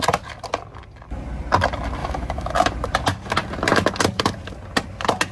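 Thin plastic tubs cracking and snapping under a car tyre: a rapid run of sharp cracks that pauses briefly about half a second in, then resumes over a low rumble from the rolling car.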